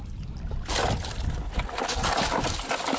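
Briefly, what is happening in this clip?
Striped bass thrashing and splashing in shallow water at a rocky shoreline as it is reeled in, in irregular bursts, over low wind rumble on the microphone.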